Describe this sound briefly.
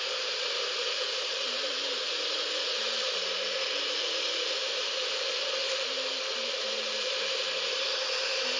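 Bullet-style personal blender running steadily at full speed, puréeing a mixture in its cup.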